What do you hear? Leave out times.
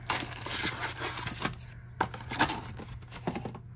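Trading-card packs and their cardboard blaster box being handled: irregular crinkling, rustling and small clicks of foil wrappers and cardboard.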